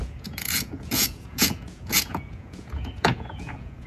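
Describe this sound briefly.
Hand ratchet with a 10 mm socket clicking in short, uneven bursts as bolts are backed out.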